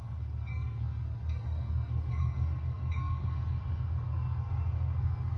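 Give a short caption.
Trinity Railway Express EMD F59PH diesel locomotive working hard as it leads a bilevel commuter train away, a loud deep steady engine rumble.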